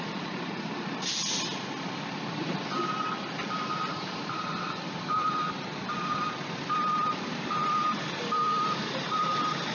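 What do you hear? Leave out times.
An FDNY pumper fire engine backs into its firehouse bay.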